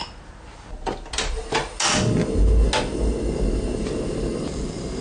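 Light clicks and knocks of kitchenware, the loudest about two seconds in, then a steady low rush as a portable gas stove heats a stainless steel pan with oil in it.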